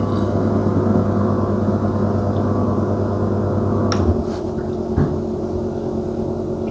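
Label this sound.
vending machine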